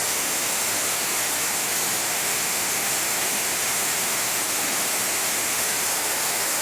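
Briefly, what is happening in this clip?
Heavy monsoon rain pouring onto flat concrete rooftops standing in water: a loud, steady hiss of rain with no let-up.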